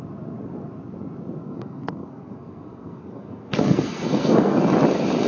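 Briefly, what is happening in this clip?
Steady low running noise of a vehicle travelling along a road.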